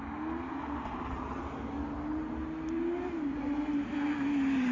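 Motorcycle engine running under throttle, its note climbing slowly for about three seconds, then dropping near the end.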